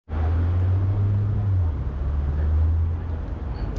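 A vehicle engine runs close by as a low, steady drone over city street traffic noise. The drone drops in pitch about two seconds in and fades a little after three seconds.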